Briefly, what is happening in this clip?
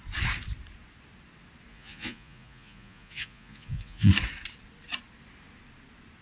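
Snap-off-blade utility knife slicing into a cactus stem, bevelling the edges of a graft cut: about nine short, crisp cuts and knocks.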